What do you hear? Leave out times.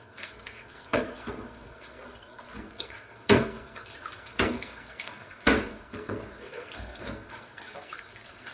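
Washing up a frying pan by hand in a stainless-steel sink: water splashing and sloshing as it is scrubbed with a sponge.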